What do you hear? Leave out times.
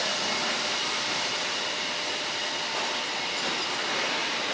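Automatic feed-bagging and palletizing line running.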